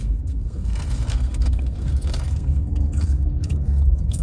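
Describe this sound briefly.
Potato chips crunching as they are bitten and chewed, a run of short crisp cracks, over a steady low rumble of the car's cabin.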